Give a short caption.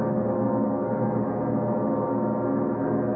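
A 39-inch WOM KI gong sounding on in a dense, shimmering wash of many overlapping tones.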